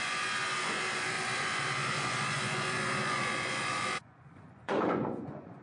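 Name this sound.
angle grinder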